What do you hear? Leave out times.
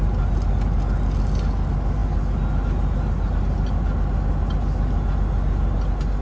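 Car idling, a steady low hum heard inside the cabin.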